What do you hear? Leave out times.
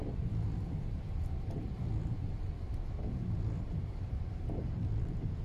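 Car interior noise while driving on a rain-soaked highway: a steady low rumble of tyres on the wet road and the running car, heard inside the cabin.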